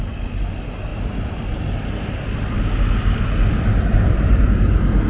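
A car passing along the street, its tyre and engine noise swelling to a peak about three and a half to four and a half seconds in, over a steady low rumble.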